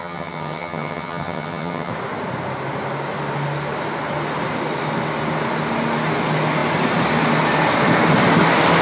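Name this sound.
train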